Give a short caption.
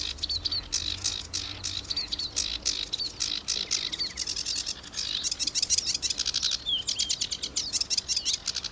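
Small songbirds singing in a reedbed.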